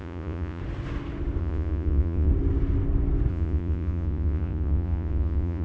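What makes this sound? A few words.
outboard motor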